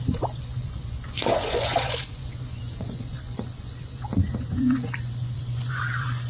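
A steady, high-pitched insect chorus drones throughout, with a short noisy rustle about one and a half seconds in and a few faint ticks.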